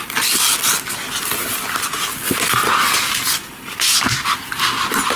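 A thin dried sheet of apple fruit leather being peeled off a silicone dehydrator tray and handled, with irregular rustling and crinkling. There is a sharp click about four seconds in.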